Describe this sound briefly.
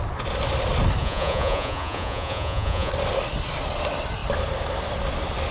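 Wind buffeting the microphone in loud, gusty rumbles as a BMX bike rolls fast over a wet asphalt track, with the tyres running on the surface underneath.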